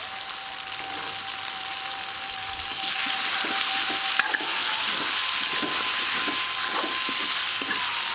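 Spice paste, lemongrass and petai beans sizzling in hot oil in an aluminium wok while a metal spatula stirs and scrapes them; the sizzle grows louder about two and a half seconds in. A faint steady tone sits behind it and steps up in pitch about halfway through.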